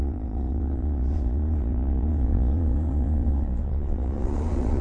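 Honda Monkey 125's single-cylinder 125 cc engine running steadily under way, heard from the bike with a low wind rumble. Its clutch is slipping.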